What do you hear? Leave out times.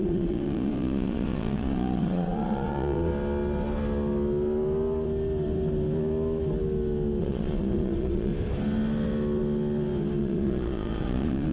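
Aprilia Tuono motorcycle engine heard from the rider's seat, pitch rising and falling repeatedly as it accelerates out of corners and lets off into the next, over a steady rush of wind and road noise.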